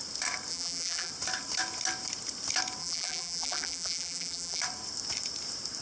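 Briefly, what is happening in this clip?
A metal bottle clinking and tapping against a cooking pot on a camp stove: about fifteen irregular light metallic clicks, some with a short ring.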